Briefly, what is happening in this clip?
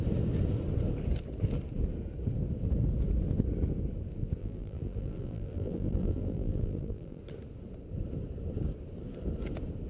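Wind rushing over a point-of-view camera's microphone during a downhill ski run, a low steady rumble mixed with the skis sliding on snow.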